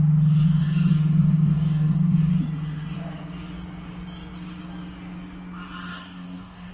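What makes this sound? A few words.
duck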